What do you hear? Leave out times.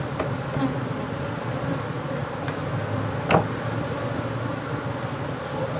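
Asian honey bees (Apis cerana) buzzing steadily over an opened hive box, with a few short sharp knocks scattered through.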